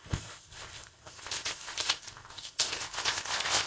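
Clear plastic cellophane packaging crinkling as it is handled, with a soft thump just after the start and denser, irregular crackling in the second half.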